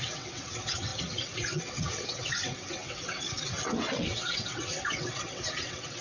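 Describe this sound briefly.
Kitchen tap running steadily into the sink, drawing bath water, with a few light knocks.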